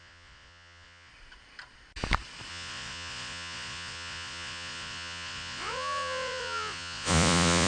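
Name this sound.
waterfall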